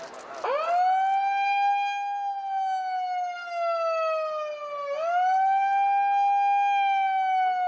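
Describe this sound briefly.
A siren wailing in a repeating cycle.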